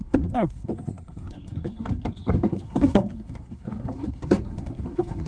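Sheep hooves clattering on a livestock trailer's floor and slatted ramp as a group of ewes comes off the trailer: a string of irregular knocks.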